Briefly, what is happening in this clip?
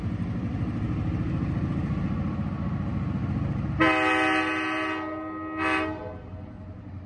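Diesel passenger train's multi-note air horn sounding for the grade crossing.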